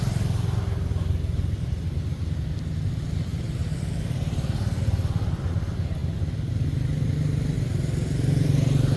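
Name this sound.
rumble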